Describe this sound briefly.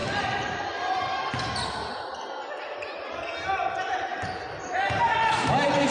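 Basketball bouncing on a hardwood gym floor in a large echoing hall, with repeated thuds as players dribble, under players' and spectators' shouts.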